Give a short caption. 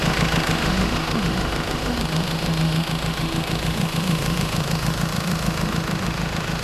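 Kia Bongo truck's engine idling steadily.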